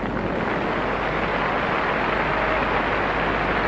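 Arena crowd applauding, an even hiss of many hands that grows a little louder in the first second and then holds steady.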